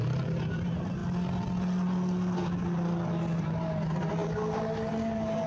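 Ferrari V8 sports cars driving on a race track, with the engine note climbing in pitch as a car accelerates away.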